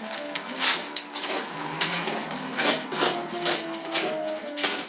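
Cooking utensils scraping and clattering on a pan in a quick run of short strokes, with faint steady tones underneath.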